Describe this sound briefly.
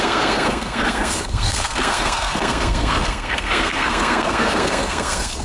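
Hosim X08 brushless 4x4 RC truck running, its motor whining up and down in pitch a few times over a mechanical ticking from the drivetrain. The front differential is missing two teeth.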